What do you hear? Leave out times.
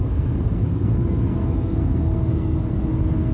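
Boeing 757-200 cabin noise: a steady low rumble of engines and airflow, with an engine whine that gradually falls in pitch over the whole stretch as the engines wind down.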